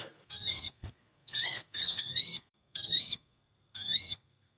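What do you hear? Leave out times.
Sunbird calls from a bird-luring recording that mixes sogon and kolibri ninja calls: fast runs of short, sharp, high chirps, each sweeping upward, broken by brief silent pauses.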